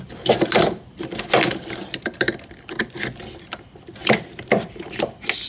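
Plastic wiring-harness connectors being handled and pushed together by hand: a series of irregular short clicks and rattles of plastic and wire.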